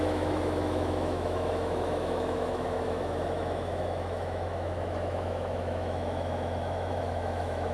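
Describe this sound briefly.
A few knocks as steel rails are set in place.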